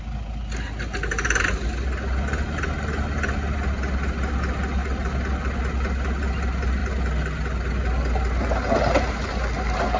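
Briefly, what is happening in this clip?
Diesel engine of heavy earthmoving machinery running steadily with a deep low rumble.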